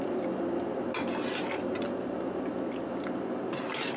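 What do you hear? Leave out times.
A metal spoon stirring and mashing soft cooked pinto beans in a metal pressure cooker pot. It gives irregular clinks and scrapes against the pot's side.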